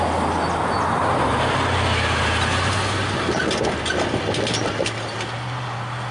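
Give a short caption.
Road traffic crossing a railroad level crossing.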